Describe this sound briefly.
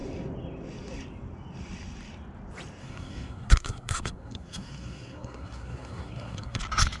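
Fishing reel being cranked on a retrieve.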